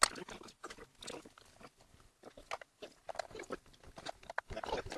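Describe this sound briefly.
Small 3D-printer hot-end parts and pliers being handled on a wooden tabletop: irregular clicks and taps of metal on metal and on wood.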